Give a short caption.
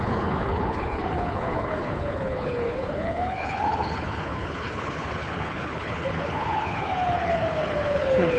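A siren wailing.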